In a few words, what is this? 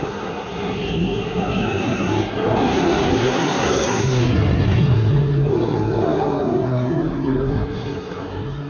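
truck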